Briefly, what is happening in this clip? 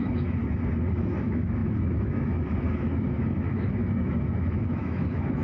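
Commuter train running, a loud steady rumble with a strong low drone that neither rises nor falls.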